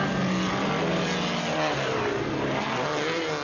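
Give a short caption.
Engines of several Super 1600-class off-road race buggies running hard as they race past, several engine notes overlapping. Their pitch rises and falls with the throttle.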